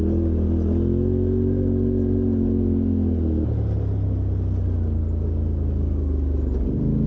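Side-by-side UTV engine running under throttle on a rocky trail, heard from the cab. Its revs rise and hold for a couple of seconds, fall away about three and a half seconds in, dip again near the end, then pick back up.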